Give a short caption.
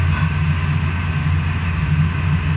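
Kitchen range hood fan switched on, rising quickly to a steady low rumble.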